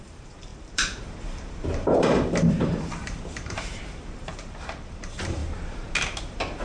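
Hand tools and small metal parts clicking and knocking against the inner panel of a Toyota Corolla KE20's door as its fittings are worked on by hand. A sharp click comes about half a second in, then a louder cluster of knocks around two seconds in, then a few lighter clicks.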